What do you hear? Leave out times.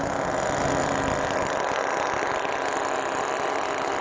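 Small nitro glow engine of an RC car idling steadily. The engine is not yet broken in, so its idle is hard to hold.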